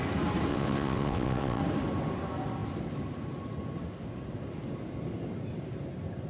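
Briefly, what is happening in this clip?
A passenger train hauled by a CC 206 diesel-electric locomotive passing close by, a dense rush of the locomotive and its coaches running on the rails.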